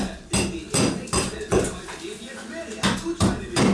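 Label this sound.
hand tool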